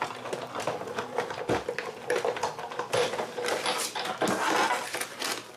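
A Sizzix Big Shot die-cutting machine being hand-cranked, rolling a cutting sandwich with a thin steel die through its rollers. It gives an irregular run of clicks and creaks, with two sharper knocks about two and three seconds in.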